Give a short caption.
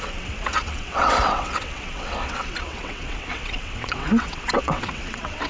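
A person chewing a mouthful of charcoal-grilled yakitori that is too hot.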